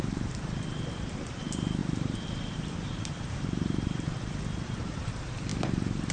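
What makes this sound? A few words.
cat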